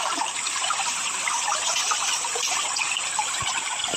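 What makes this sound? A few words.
stream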